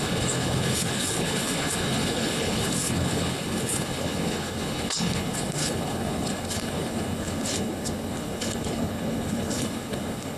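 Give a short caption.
Bitter gourds (karela) being scraped and sliced on a bonti blade.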